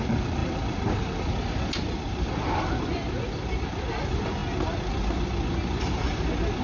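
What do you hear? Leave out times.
Emergency vehicles' engines running at idle as a steady low rumble, with indistinct voices and a few sharp clicks and knocks.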